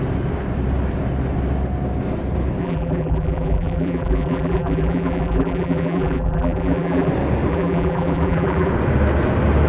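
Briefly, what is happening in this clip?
Steady low engine and road rumble heard inside a moving coach bus, with road noise from the slushy, snowy highway.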